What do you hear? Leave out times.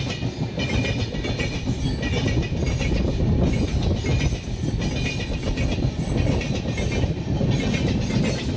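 Passenger coaches of an Indian Railways express train rolling past close by, their wheels rumbling and clattering over the rail joints in a steady, loud din.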